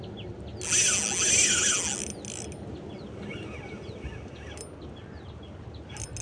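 Birds chirping over and over while a hooked fish is played on a spinning rod and reel, with a loud burst of hissing noise about half a second in that lasts about a second and a half, and a few sharp clicks near the end.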